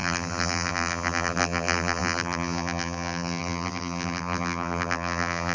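Diesel truck engine running with a steady, even rushing noise over it.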